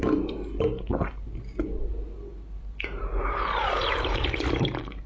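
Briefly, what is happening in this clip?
Wet slurping and sucking as the coloured contents are drawn out of glass test tubes, with squishy mouth sounds and sharp clicks of the glass tubes.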